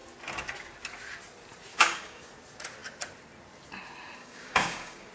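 A front door being opened and its knob and latch worked: a few separate sharp clicks and knocks, the loudest about two seconds in and another about four and a half seconds in, with fainter ticks between.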